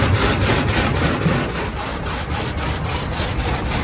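Automatic car wash heard from inside the car: water spray and washing machinery hitting the bodywork in a steady, fast rhythmic swish, about five pulses a second.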